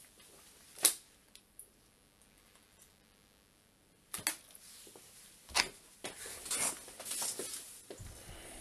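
A sharp click about half a second in, then from about halfway on a run of clicks, knocks and rustling from someone moving about and handling things.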